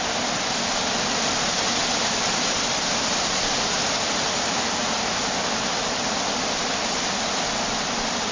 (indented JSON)
{
  "title": "Lone Pine, CA, USA - Aspen and Cottonwood Trees Blowing in Wind",
  "date": "2022-08-24 17:00:00",
  "description": "Metabolic Studio Sonic Division Archives:\nAspen and Cottonwood tree leaves rustling in the wind. Recorded in Cottonwood Canyon using H4N with to small lav microphones attached directly to the tree branches",
  "latitude": "36.44",
  "longitude": "-118.09",
  "altitude": "1643",
  "timezone": "America/Los_Angeles"
}